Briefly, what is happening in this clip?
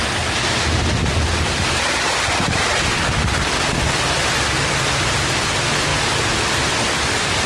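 Fountain water sheeting over a stone wall into a shallow trough: a steady rush of falling and splashing water.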